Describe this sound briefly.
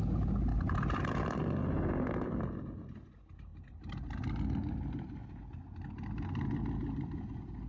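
Straight-piped exhaust of an OBS Chevy K1500 pickup, running straight from the headers to a 7-inch slash tip with no muffler, its stock engine just started.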